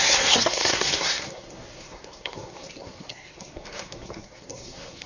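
Gas leaking from a burning gas canister sunk in an ice-fishing hole, bubbling up through the water and burning at the surface: a loud gurgling rush for the first second and a half, then quieter bubbling with small crackles. The leak is at the loose fitting on the canister.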